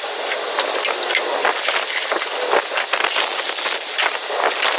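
Footsteps crunching on gravel, irregular sharp steps about two or three a second over a steady outdoor hiss.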